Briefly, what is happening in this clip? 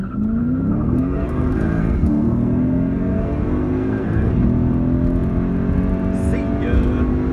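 Lexus IS F's V8 with an X-Force cat-back exhaust, heard from inside the cabin: idling at the line.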